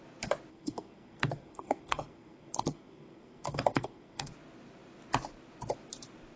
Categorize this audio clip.
Sound effects > Other mechanisms, engines, machines